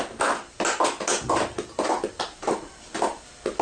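A rapid run of sharp hand smacks, about three or four a second, growing fainter toward the end.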